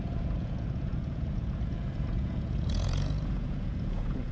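Antique Farmall tractor's engine running steadily at low speed as the tractor creeps along, with a brief hissing rush about three seconds in.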